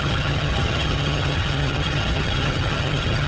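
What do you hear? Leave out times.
Motorcycle cruising steadily at highway speed, about 65 mph, on wet pavement: steady engine drone with a thin steady whine, mixed with wind rush and tyre hiss on the wet road.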